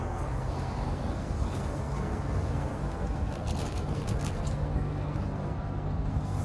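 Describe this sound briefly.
Steady wind rush and rolling noise picked up by a GoPro's microphone on a moving bicycle.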